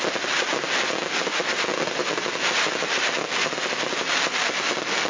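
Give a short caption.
Daylight fireworks barrage: a dense, continuous rattle of firecracker bangs and crackling from shells bursting overhead, with no let-up.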